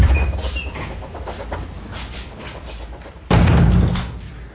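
Two heavy thuds, each trailing off in a low rumble: one at the start and a louder one about three seconds in.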